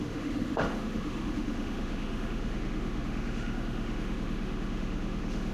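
Steady low mechanical hum of an engine or motor running, with a single sharp click about half a second in; the hum cuts off abruptly just before the end.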